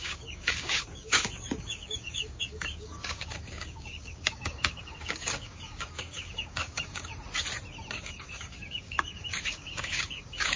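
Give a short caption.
Chickens clucking, over many sharp knocks and clicks scattered throughout.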